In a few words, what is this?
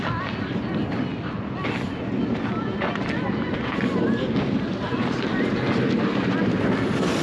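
wind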